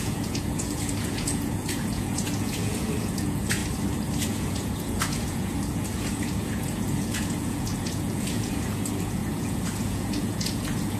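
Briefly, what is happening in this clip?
Steady rushing, water-like noise over a constant low hum, with scattered light taps and scrapes from a long-handled floor broom working a tiled floor.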